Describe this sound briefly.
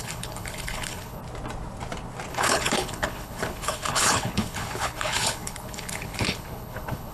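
Trading-card pack wrappers being torn and crinkled while cards are handled.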